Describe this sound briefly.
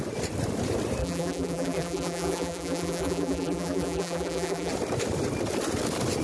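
Wind buffeting the microphone of a phone carried aloft by a kite.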